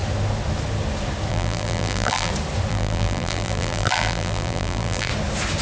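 A knife cutting twice through a nori-wrapped sushi roll, each cut a short sharp crunch and knock on the cutting board, about two seconds apart, over a faint low room hum.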